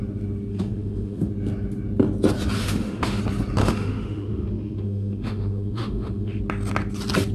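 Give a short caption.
Scissors snipping through paper, with paper rustling as the sheet is handled: scattered short snips and brief rustles over a faint steady low hum.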